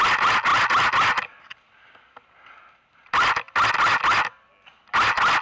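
Airsoft DMR rifle firing rapid shots, about six a second, each shot with a short rising whine. A long string stops about a second in, followed by two short bursts of four or five shots each.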